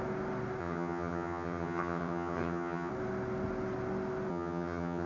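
Steady background hum with two faint steady tones and a light hiss, broken once by a short click about one and a half seconds in.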